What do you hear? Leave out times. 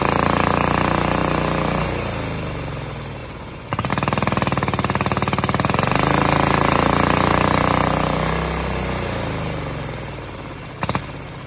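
Turbocharged single-cylinder air-cooled diesel engine (168F type with an RHB31 turbo) being revved up and held several times, dropping back between.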